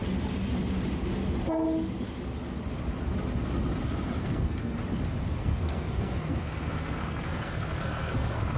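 Diesel freight train passing close by: the locomotive's engine running and container wagons rolling past on the rails, with a short horn blast about one and a half seconds in.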